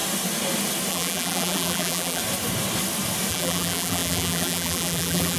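Steam hissing steadily from a standing steam locomotive.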